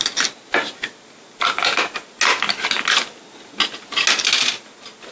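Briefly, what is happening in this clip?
Plastic clicks, taps and rattles from the black plastic housing of a USB bar speaker being handled and fitted together, its cable being tucked inside. Irregular single clicks.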